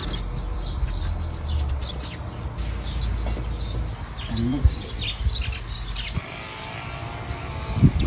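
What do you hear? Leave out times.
Small birds chirping on and off over a steady low rumble of outdoor air.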